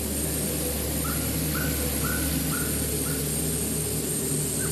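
Engine of a self-propelled crop sprayer running at a steady hum as it drives across a field. Over it a bird gives short chirps, five in quick succession about a second in, then one more near the end.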